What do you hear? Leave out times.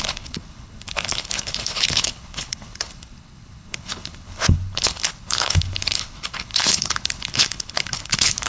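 Crinkly packaging being handled and torn open by hand, in three spells of dense crackling and tearing.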